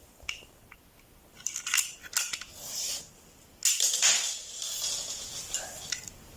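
Plastic clicks and snaps of a Lego brick pistol's mechanism as it is handled and triggered, a few light clicks and then the loudest snap about three and a half seconds in.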